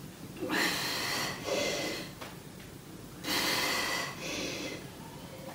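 A woman's faint breathing, about four breaths in and out, while she holds a forearm plank.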